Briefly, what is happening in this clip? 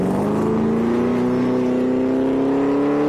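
2014 Chevrolet Camaro's engine rumbling low.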